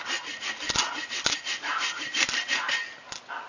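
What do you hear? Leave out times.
Golden retriever gnawing and tugging on a birch stick: teeth scraping and crunching on the wood in irregular bursts, with sharp clicks.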